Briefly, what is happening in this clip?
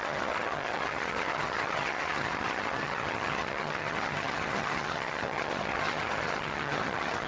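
Concert-hall audience applauding steadily.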